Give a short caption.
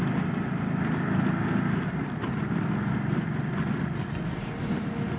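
Motorcycle running steadily at road speed, its engine drone mixed with wind rush.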